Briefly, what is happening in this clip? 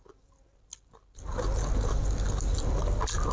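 Close-miked chewing and biting, with wet mouth clicks and some crunching, while eating by hand.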